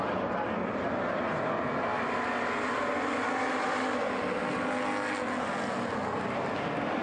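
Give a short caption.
A pack of V8 street stock race cars running at racing speed on a dirt oval, the engine sound swelling and fading as the cars pass.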